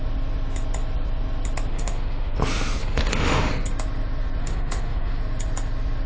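Computer keyboard keys and mouse buttons clicking now and then. There is a short rushing noise about two and a half seconds in, over a steady low hum.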